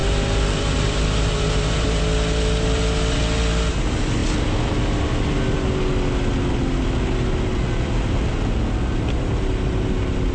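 A performance car's engine running hard at high revs, its pitch climbing steadily for about four and a half seconds, then changing abruptly and falling away slowly.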